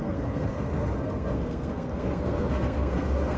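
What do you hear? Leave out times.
C11 steam locomotive hauling a train of passenger coaches, running steadily past.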